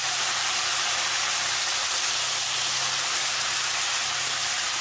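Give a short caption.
Cubed potatoes and cauliflower florets sizzling steadily in hot mustard oil in a kadhai, just after going into the pan.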